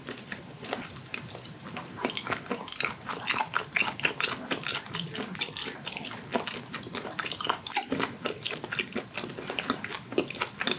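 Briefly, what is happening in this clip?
Close-miked eating sounds: wet chewing and crunching of a fresh red chili pepper and steamed whelk meat, full of small irregular clicks and crackles.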